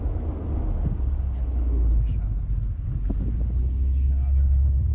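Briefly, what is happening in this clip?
A small car's engine heard from inside the cabin, driving at low speed.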